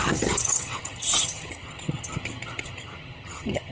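Dog whining briefly near the start, followed by small scattered sounds of the dog moving.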